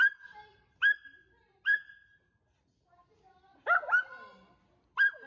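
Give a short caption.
A dog barking repeatedly in short, sharp, high-pitched barks, singly and in pairs.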